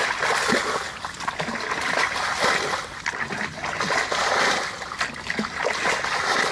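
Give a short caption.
Water splashing and sloshing as a bucket on a bamboo lever pole is dipped into a muddy canal and emptied over and over.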